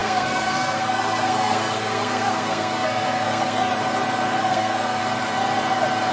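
Steady drone of an engine-driven machine running at constant speed, with a hum that holds one pitch.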